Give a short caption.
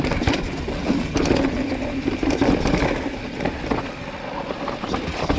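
Commencal Meta mountain bike ridden fast over rock and dirt: a continuous rush of tyre and trail noise with frequent knocks and rattles as the bike hits rocks.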